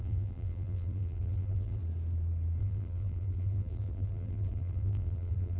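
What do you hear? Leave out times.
A city tram running along its rails, heard from on board: a steady low rumble throughout.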